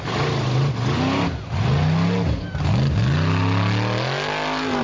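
Formula Offroad unlimited-class buggy's racing engine revving hard in repeated sharp bursts, pitch swinging up and down, then held at high revs for a couple of seconds as it climbs a steep dirt hill.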